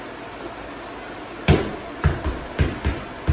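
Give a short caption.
Gloved punches landing on a hanging heavy bag.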